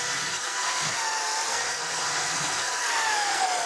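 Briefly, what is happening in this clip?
Electric drill spinning a wire wheel against a rusty steel axe head, its motor whining steadily.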